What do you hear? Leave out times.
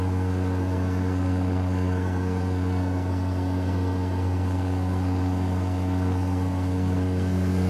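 Valday light aircraft's engine and propeller droning steadily in flight, heard from inside the cockpit.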